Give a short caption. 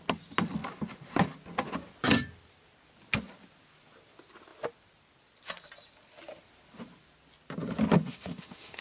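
A hard plastic lantern carry case being opened and a camping lantern lifted out and set down on dry leaves: a string of plastic clicks, knocks and clunks.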